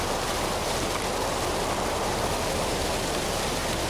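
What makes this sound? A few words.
noise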